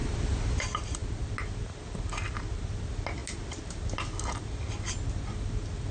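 A metal tablespoon scraping golden syrup out of a ceramic dish into a steel saucepan, giving a dozen or so faint, sharp clicks and taps scattered over several seconds, against near silence.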